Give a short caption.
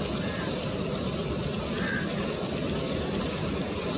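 Steady distant roar of an Airbus A321 jet airliner's engines as it slows on the runway just after touchdown.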